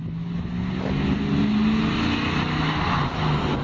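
Ford SN95 Mustang GT's V8 running as the car drives along the street. The engine sound fades in at the start and then holds steady, with a slight dip near the end.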